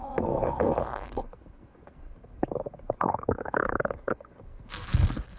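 Stomach growling: gurgles and rumbles come in irregular runs, with a short pause about one and a half seconds in and a burst of gurgling after it. A brief hiss sounds near the end.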